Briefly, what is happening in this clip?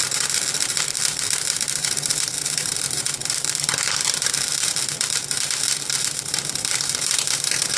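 Electric arc welding on steel: the arc's continuous crackling sizzle over a steady low hum.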